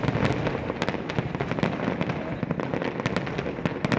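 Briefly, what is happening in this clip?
Aerial fireworks display.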